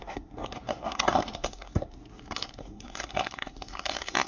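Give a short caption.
Cellophane box wrap and the foil wrappers of Panini Spectra trading-card packs crinkling and tearing as they are opened by hand, with many sharp clicks and taps from handling.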